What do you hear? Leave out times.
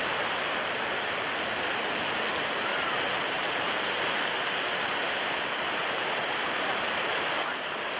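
Steady, dense rush of rough sea water, with no separate wave crashes standing out.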